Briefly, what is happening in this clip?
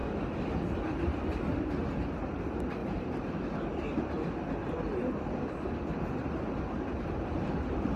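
Inside an R46 subway car running at speed.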